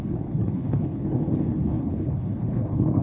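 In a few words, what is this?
bumblebee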